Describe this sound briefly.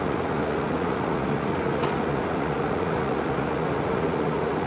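Kubota SVL97-2 compact track loader's diesel engine running steadily while it lifts a pallet off a flatbed truck with its forks.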